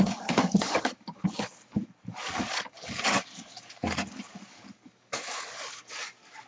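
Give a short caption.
Plastic shrink wrap being torn and peeled off a cardboard box, in a series of irregular crinkling, rustling bursts with short pauses between them.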